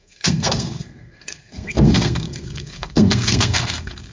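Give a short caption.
Irregular thuds and knocks mixed with crackling and tearing sounds.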